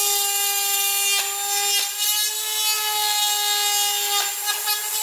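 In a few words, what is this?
rotary tool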